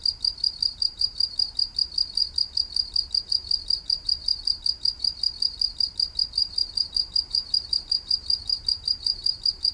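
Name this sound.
cricket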